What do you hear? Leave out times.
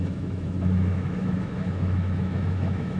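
Kubota DC-70 Plus rice combine harvester running steadily under load while cutting and threshing: a steady engine hum with the noise of its working machinery on top.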